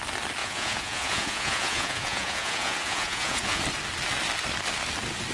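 Naturehike Cloud Peak 2 tent's fabric being battered by strong wind: a steady, dense rushing and flapping noise on the walls and flysheet. The tent is holding out.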